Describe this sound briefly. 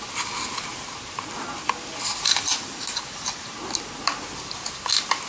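Small items being handled at close range.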